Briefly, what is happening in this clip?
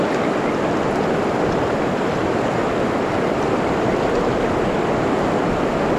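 Steady rush of a river riffle: shallow, fast water running over stones around a wading angler.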